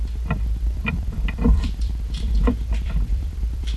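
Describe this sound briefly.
Irregular light clicks and ticks, about a dozen scattered through.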